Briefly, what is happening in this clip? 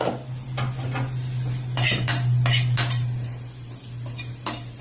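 Steel spoon clinking and scraping against a black iron kadai in quick irregular bursts while dried fenugreek leaves (kasuri methi) are stirred and dry-roasted.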